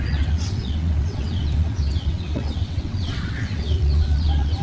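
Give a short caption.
Chickens clucking on and off.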